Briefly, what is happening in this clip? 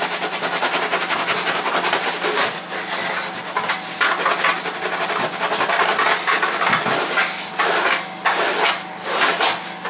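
Shampoo-lathered hair and scalp being scrubbed with a silicone scalp massage brush.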